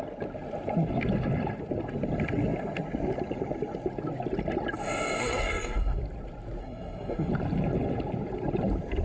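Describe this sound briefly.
A scuba diver breathing through a regulator underwater.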